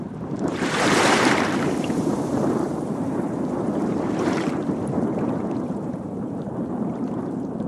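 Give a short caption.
Small sea waves lapping at the shoreline.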